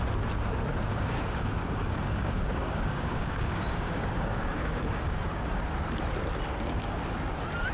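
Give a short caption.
Wind buffeting the microphone over choppy water lapping at a fishing kayak.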